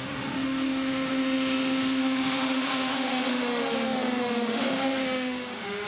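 600cc road-racing motorcycles passing at speed on a wet road, engines running at high revs, with the pitch sliding down as one goes by about four to five seconds in. A hiss of water spray from the tyres runs underneath.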